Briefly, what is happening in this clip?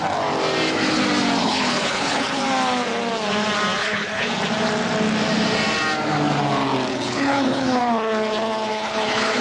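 Race cars passing one after another through a corner, their engine notes overlapping and sweeping up and down in pitch as each car comes by.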